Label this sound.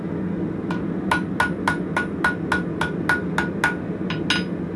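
hammer and anvil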